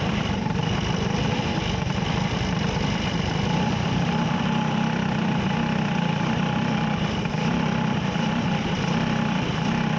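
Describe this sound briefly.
Small dirt-track race car's engine running steadily at low speed, heard close from a camera mounted on the car as it rolls around the track.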